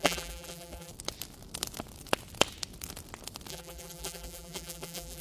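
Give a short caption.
Wood campfire crackling over a steady hiss, with irregular sharp pops.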